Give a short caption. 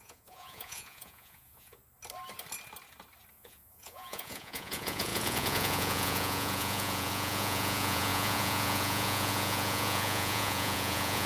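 Briggs & Stratton single-cylinder engine on a Craftsman walk-behind mower starting after being heavily overprimed. A few faint knocks come first.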